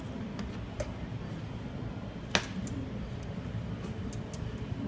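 A few scattered sharp clicks of a hand tool against the toilet tank's bolt hardware as the tank bolts are tightened; the loudest comes about two seconds in, with a few lighter ticks near the end.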